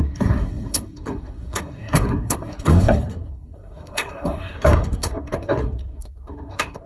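Hi-Lift farm jack being pumped, its ratchet clacking with each stroke, roughly one to two clacks a second, over low scraping and knocking as it raises the off-road vehicle.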